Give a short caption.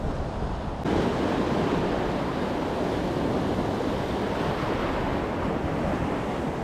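Steady rush of surf and wind, with wind buffeting the microphone.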